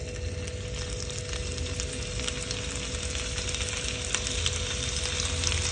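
Paneer cubes sizzling and crackling in hot refined oil on a flat tawa as they are laid in one at a time; the frying grows steadily louder as more cubes go in.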